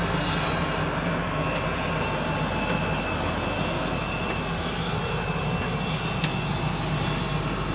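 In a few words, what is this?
tower crane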